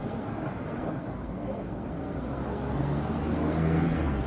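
Street ambience with a motor vehicle passing; its hum and hiss swell to their loudest about three and a half seconds in, then ease off.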